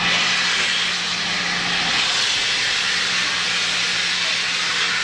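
A steam locomotive letting off steam: a loud, steady hiss, with a low steady hum beneath it that drops out for about a second in the middle.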